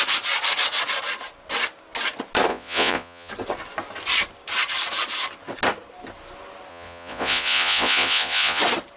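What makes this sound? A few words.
fiberglass rubbing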